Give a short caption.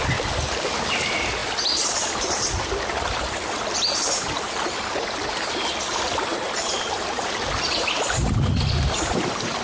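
Knife chopping vegetables on a wooden cutting board.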